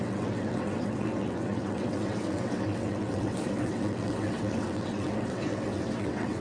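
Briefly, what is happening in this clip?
Front-loading washing machine tumbling a load of wet laundry in its drum, with a steady motor hum and water sloshing, in the cool-down after the main wash.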